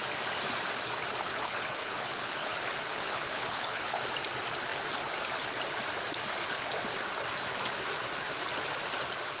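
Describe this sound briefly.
Mountain stream running over rocks: a steady rush of water.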